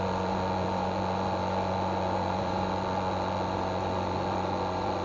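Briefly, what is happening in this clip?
Motorcycle engine running steadily at road speed, heard from a camera mounted on the bike.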